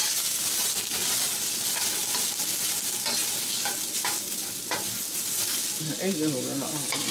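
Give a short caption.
Vegetables sizzling in hot oil in a wok, with a metal wok spatula scraping and clicking against the pan as they are stirred.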